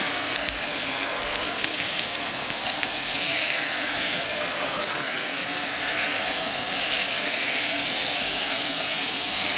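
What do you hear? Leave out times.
N gauge model train running along the track.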